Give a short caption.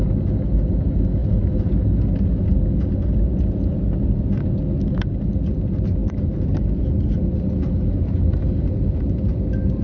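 Steady rumble of an airliner heard inside the cabin as it rolls down the runway after landing: wheels on the runway and engines, with a steady hum, easing slowly. A few light clicks or rattles sound now and then.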